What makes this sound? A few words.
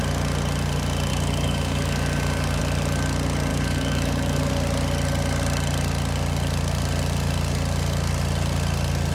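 stump grinder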